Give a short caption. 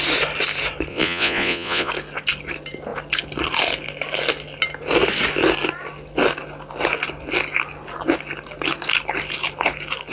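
Close-miked crunching bites and chewing as a person eats raw vegetables and crispy fried chicken by hand, with many sharp separate crunches.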